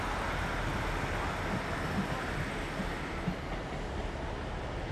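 Diesel multiple unit running over the station approach tracks, its wheels clicking regularly over rail joints. The sound fades somewhat after about three seconds as the train moves away.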